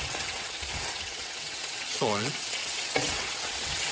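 Chicken pieces sizzling as they fry in their own fat, with no oil, in a nonstick wok, stirred and turned with a wooden spatula. There is a short knock about three seconds in.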